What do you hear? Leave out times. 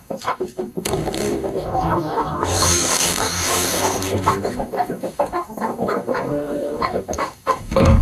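A flock of chickens, hens and roosters, clucking and calling in long, drawn-out stretches, thinning to scattered short clucks in the later part.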